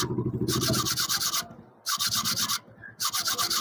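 A rudraksha seed is scrubbed hard against a stiff plastic bristle brush to clean the fruit's pulp off the bead. The scratchy strokes come fast and back-and-forth in three short bursts with brief pauses between.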